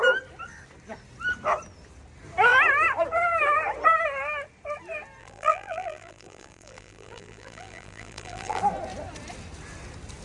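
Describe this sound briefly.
Several street dogs yelping and whining at feeding time, with high, wavering cries.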